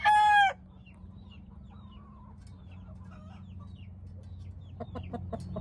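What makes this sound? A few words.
rooster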